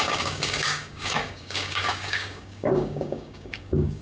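A deck of oracle cards being shuffled by hand: a quick run of papery clicks and rustles, then a single knock near the end.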